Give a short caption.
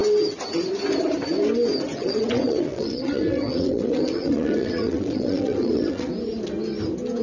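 Several racing pigeons cooing over and over in their loft, one coo after another.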